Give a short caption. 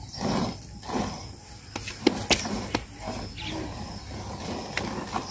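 A cow being milked by hand into a steel pail.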